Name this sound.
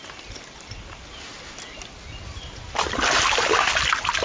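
fish splash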